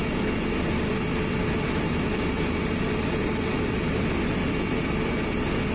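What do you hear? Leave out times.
Passenger airliner's engines and airflow heard inside the cabin in flight: a steady rushing drone with a constant hum and a faint high whine.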